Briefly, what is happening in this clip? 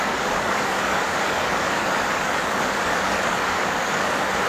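Heavy rain pouring steadily on a road, an even, unbroken hiss with no thunder.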